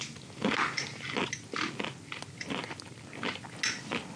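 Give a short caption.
A mouthful of pills being chewed.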